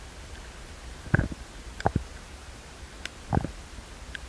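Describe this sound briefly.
Scattered soft ticks and taps on a Sony HDR-AS15 action camera's housing, about a dozen at irregular intervals, over a faint steady background noise.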